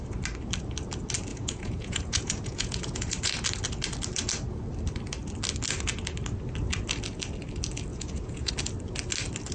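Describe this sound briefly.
A Siberian chipmunk chewing and gnawing a piece of food held up close.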